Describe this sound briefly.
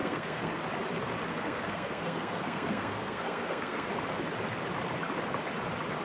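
A forest stream running over rocks.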